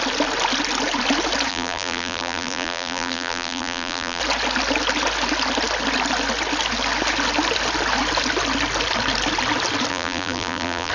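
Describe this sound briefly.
Fountain water running steadily along a stone channel and splashing down a small step.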